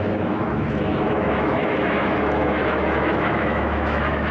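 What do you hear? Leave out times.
Fouga Magister jets' twin Turbomeca Marboré turbojets running at steady power as the formation flies by, a continuous jet noise whose pitch slowly shifts as the aircraft move across the sky.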